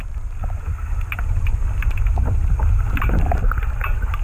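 Muffled rumble of water moving past an action camera held underwater in its waterproof housing, with scattered small knocks and ticks.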